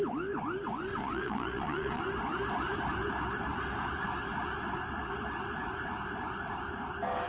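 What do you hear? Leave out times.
Scania fire engine's siren on a fast yelp, fading as the truck drives away.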